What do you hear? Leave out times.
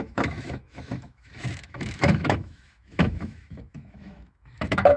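Irregular rubbing and knocking as a gloved arm works an oil filter down through a cramped engine bay, the filter and sleeve scraping and bumping against hoses and plastic parts.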